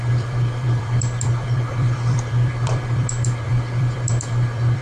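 Light clicks at a computer, several of them in quick pairs, over a steady low electrical hum.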